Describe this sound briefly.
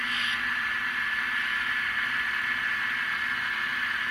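Simulated GE GEVO diesel locomotive sound from the ESU LokSound decoders of N scale ScaleTrains ET44AC models, played through their tiny speakers.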